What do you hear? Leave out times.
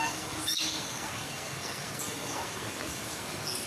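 Baby macaque sucking milk from a bottle's teat: scattered clusters of soft wet clicks and smacks, with a few short rising squeaks between them.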